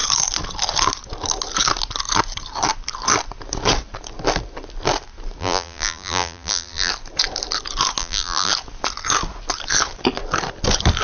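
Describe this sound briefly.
Crisp cassava chips being bitten and chewed: a dense, irregular crackle of crunches.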